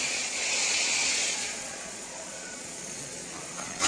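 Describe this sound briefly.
EPE foam laminating machine running with a steady mechanical noise.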